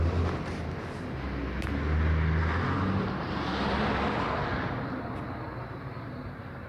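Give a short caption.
Distant military aircraft of the Ecuadorian Air Force flying over.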